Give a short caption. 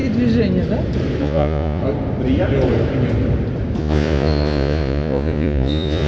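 Indistinct voices echoing in a large sports hall, with scattered thuds and a few brief high squeaks.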